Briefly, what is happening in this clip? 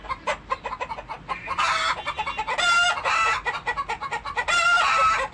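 Chickens clucking and cackling.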